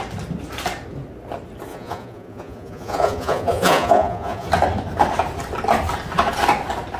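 Small cardboard Funko Mystery Minis blind box being opened by hand: faint taps at first, then from about three seconds in a busy run of crackles, clicks and rustles as the box is torn open and handled.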